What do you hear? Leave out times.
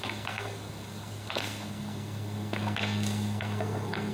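Dry twigs and small aspen branches snapping as a rope is yanked down through the tree's crown.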